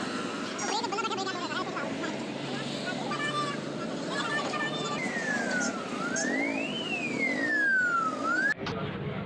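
Busy street sound: background voices and traffic. In the second half a single high tone slides down and up twice, like a siren, and stops abruptly near the end.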